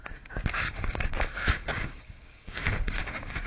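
Irregular close knocks, scuffs and rustling right on the microphone, typical of a camera being handled. It comes in two clusters and cuts off abruptly just before the end.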